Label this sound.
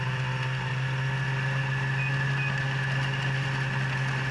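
snowmobile engine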